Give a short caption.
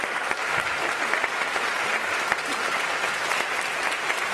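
Theatre audience applauding, a dense and steady clapping that holds at the same level throughout.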